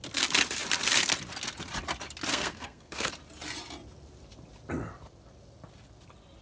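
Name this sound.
aluminium foil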